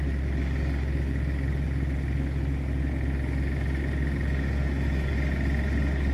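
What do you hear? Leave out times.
Tipper truck's diesel engine idling steadily.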